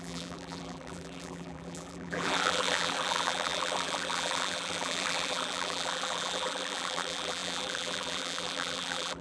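Washroom tap running as hands are washed, with splashing. About two seconds in, a louder steady rush with a motor whine starts suddenly, like an electric hand dryer spinning up, and cuts off abruptly near the end.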